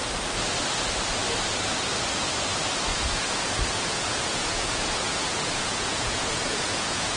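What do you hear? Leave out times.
Steady rush of creek water, an even hiss, with a few soft low thumps scattered through it.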